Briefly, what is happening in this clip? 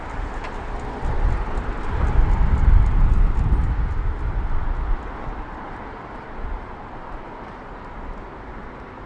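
Street traffic on a wide city avenue: a steady hum of cars and tyres.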